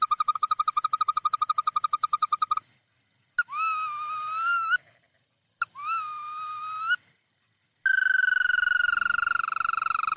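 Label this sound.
bird call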